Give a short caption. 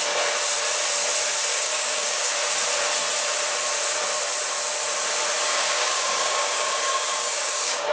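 A small circular saw blade on a milling-machine spindle cuts into a wooden shotgun stock, making a steady hiss with a faint hum.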